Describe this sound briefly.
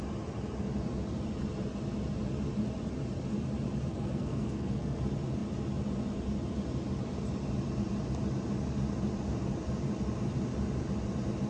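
Embraer E190-E2 airliner heard from inside the cabin while taxiing, its Pratt & Whitney PW1900G geared turbofans at low power: a steady low rumble with a constant hum.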